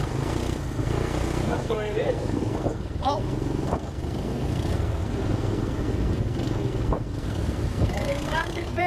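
ATV (quad bike) engine running steadily while under way, a constant low drone.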